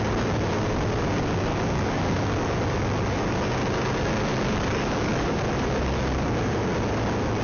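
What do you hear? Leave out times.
Off-road vehicle engine running while riding a dirt trail, under a loud, steady rushing noise.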